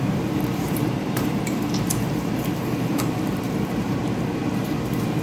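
Whole steamed chicken being pulled apart with a metal fork on a china plate: soft tearing of the meat with a few faint clicks of the fork against the plate, over a steady low hum.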